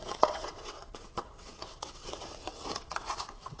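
Cardstock rustling and crinkling in the hands as a paper liner piece is pushed down inside a folded paper box, with a few small sharp clicks of paper against paper.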